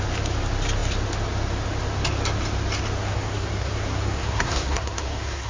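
Light plastic clicks and taps as N-gauge 205-series model railcars are handled and set down on a tabletop, several scattered through and a quick cluster about four seconds in, over a steady low hum.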